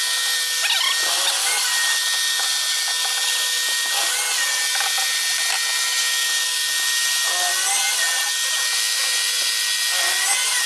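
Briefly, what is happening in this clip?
An electric drill in a wooden drill-press stand running and boring into a small wooden piece.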